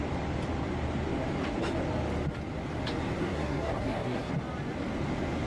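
Steady low rumble of a Boeing 777-300ER's cabin air system on the ground during boarding, with two sharp knocks about two seconds apart midway through.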